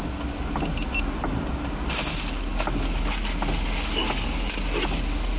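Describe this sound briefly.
Car cabin noise in slow traffic on a wet road: steady low engine and tyre rumble.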